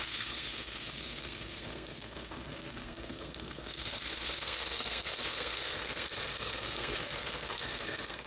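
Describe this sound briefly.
Food sizzling steadily in a frying pan on an induction hob.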